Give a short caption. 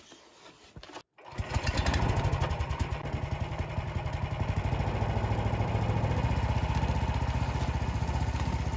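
A few faint knocks and clicks.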